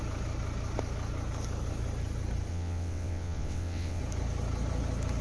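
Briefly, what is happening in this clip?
Heavy rain falling on a flooded street, a steady hiss with a few scattered drop ticks, over a constant low rumble.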